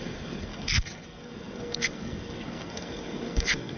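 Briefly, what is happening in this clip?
Steady rain falling on a pond's surface. Over it come a few sharp knocks and clicks as a wet rope is hauled in and coiled by hand.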